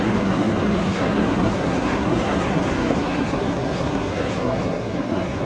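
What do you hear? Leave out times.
Jet airliner engines during landings: a loud, steady rush of jet noise as a twin-jet comes in and rolls along the runway.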